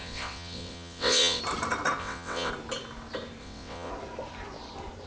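A wooden spatula stirring thin, watery gravy in a frying pan, with a run of light knocks and scrapes against the pan. One louder clatter about a second in.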